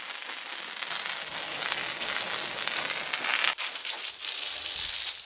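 Water from a garden hose spraying onto a tractor, a steady hiss and splatter of water hitting metal and wet concrete. It breaks off for an instant about three and a half seconds in, then the stream splashes on.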